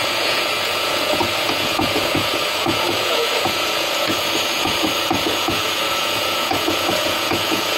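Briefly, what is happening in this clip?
Tape transport of an opened LG MG-24 VHS VCR running with a tape playing: a faint steady whir.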